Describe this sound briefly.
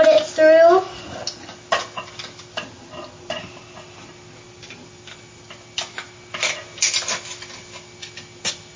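Scattered light clicks and knocks of a pin and 3D-printed plastic parts being handled and fitted together on a jigging-machine frame.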